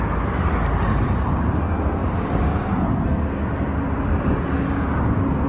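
Steady low rumble of road traffic, with a few faint clicks; a steady hum comes in about three and a half seconds in and grows louder near the end.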